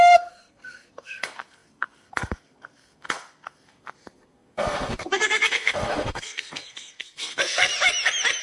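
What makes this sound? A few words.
horn blast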